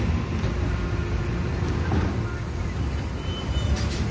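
Diesel engines of dump trucks and excavators running together, a steady low rumble, with a single sharp clank about two seconds in.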